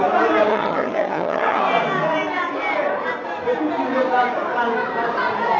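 Several people talking over one another: overlapping voices and chatter, with no single clear speaker.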